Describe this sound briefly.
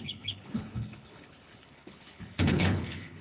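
Cabbage heads being dumped and crushed on the ground.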